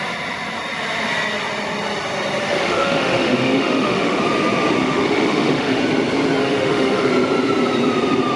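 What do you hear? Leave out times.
Electric suburban train pulling into the platform and stopping.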